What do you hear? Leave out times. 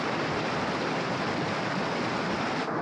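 Water rushing over the stones of man-made rapids.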